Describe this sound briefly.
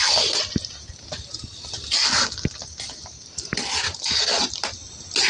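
Metal spatula stirring thick, steaming khichdi in a metal pan.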